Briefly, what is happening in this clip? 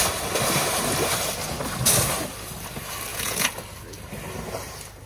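African elephants wallowing in a wet mud pool.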